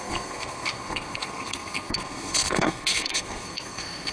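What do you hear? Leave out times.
Irregular metallic clicks, taps and knocks of a screwdriver and fingers working on the cast-iron handwheel of a Willcox & Gibbs hand-crank sewing machine, fitting its crank handle. The knocks are scattered.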